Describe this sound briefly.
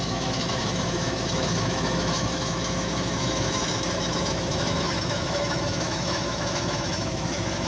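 Cat 262D skid-steer loader's diesel engine running steadily under load, with the hydraulic rake attachment grinding through gravel and a constant rattle of stones.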